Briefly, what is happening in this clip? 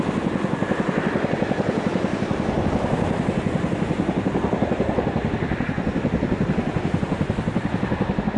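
Boeing CH-47 Chinook tandem-rotor helicopter hovering, its two rotors beating in a steady rapid throb over the whine of its twin turboshaft engines.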